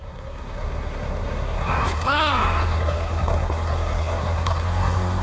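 Tractor engine running steadily with a deep, even rumble. About two seconds in there is a short wavering vocal sound.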